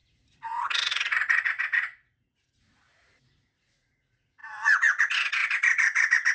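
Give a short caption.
Female white-crested laughingthrush calling.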